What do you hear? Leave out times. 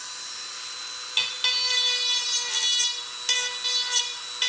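High-speed rotary tool with a cut-off wheel trimming down a bolt that is too long.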